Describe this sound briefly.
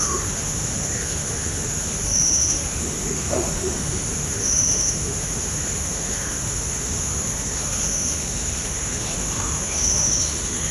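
Outdoor insect chorus: a steady high-pitched drone of insects.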